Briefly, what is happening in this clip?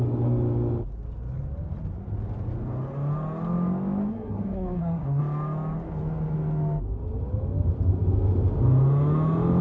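Honda S2000's F22 four-cylinder engine heard from inside the cabin as the car drives: the engine note climbs and falls several times as it pulls away and shifts through the manual gearbox.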